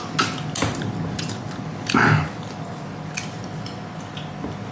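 Wet mouth noises of someone eating with his hands: three sharp lip-smacking clicks in the first second as he licks sauce off his fingers, then one short, louder mouth sound about two seconds in, and faint smacks after it.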